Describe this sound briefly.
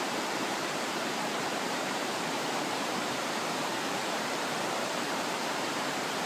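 Fast forest creek rushing over rocks in whitewater rapids: a steady, even rush of water that does not change.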